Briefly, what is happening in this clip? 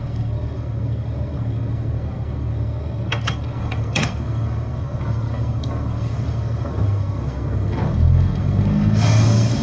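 KiHa 85 series diesel railcar's engine idling with a steady low drone, with scattered clicks and knocks.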